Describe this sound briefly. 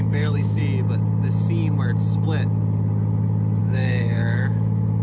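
An engine running steadily at an even, low drone, with indistinct voices talking in the background.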